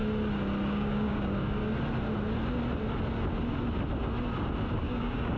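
Ford F-150 Raptor R's supercharged V8 running at a steady note under a continuous rush of wind and road noise as the truck drives.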